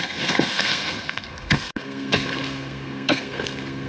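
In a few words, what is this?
mattock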